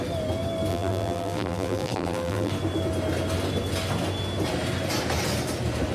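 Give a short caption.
Chamberlain garage door opener running to close a sectional garage door: a steady motor hum and whine broken by several clunks from the door.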